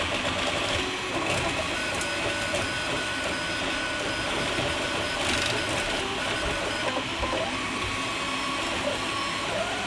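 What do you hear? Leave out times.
Atomic U300 3D printer running, its stepper motors whining and whirring as the print head moves.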